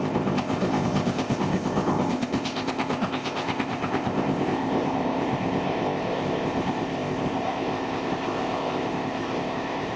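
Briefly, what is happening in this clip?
Main-line steam locomotive running hard with rapid exhaust beats.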